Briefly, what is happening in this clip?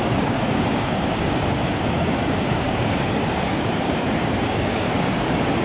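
Rapids on a fast mountain river: white water rushing over rocks as a steady, even noise.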